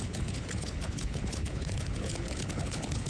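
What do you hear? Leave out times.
Several runners' feet slapping and splashing through puddles on a waterlogged dirt track, an irregular patter of footfalls over the steady hiss of rain.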